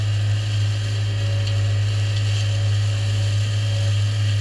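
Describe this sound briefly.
New Holland tractor engine and a Shelbourne hedge-cutter's flail head running steadily while mowing ditch-bank grass.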